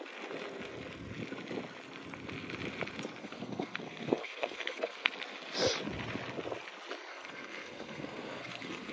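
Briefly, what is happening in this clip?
Bicycle tyres rolling over a gravel road, a steady crunching hiss, with wind buffeting the microphone.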